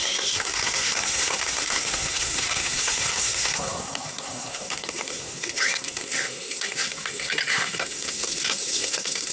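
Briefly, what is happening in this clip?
Heavy rain falling steadily, a dense patter of countless drops.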